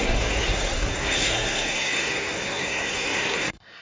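Twin turboprop engines of an Embraer EMB 120 Brasilia running on the ground with propellers turning, a loud steady noise that cuts off suddenly near the end and gives way to much quieter outdoor sound.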